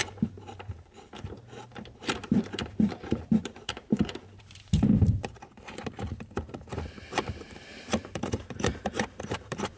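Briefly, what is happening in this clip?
Socket ratchet with a T40 Torx bit clicking in quick runs as it backs out bolts in the car's trunk.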